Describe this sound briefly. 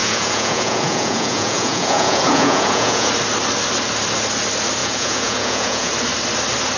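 Electric-driven industrial drum wood chipper running loud and steady with a low hum, chipping log sections fed in on its conveyor; the noise swells louder a few times as wood goes through.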